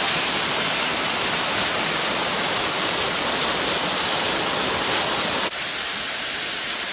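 Waterfall, water pouring over mossy rock, a steady rush of noise; it steps down slightly in level about five and a half seconds in.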